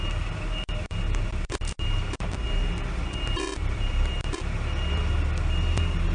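Low, steady engine rumble of a box truck maneuvering, with a short high beep about three seconds in. The sound cuts out briefly several times.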